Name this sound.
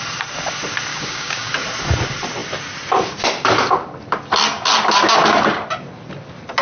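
car parts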